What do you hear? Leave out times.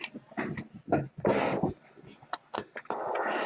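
Hands handling a closed aluminium card case on a wooden table.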